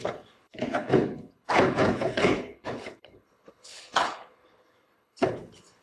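A series of clunks and knocks, about six in all, as gear is handled on an aluminium dinghy and a plastic tray is fitted onto its gunwale; the last knock comes just before the end.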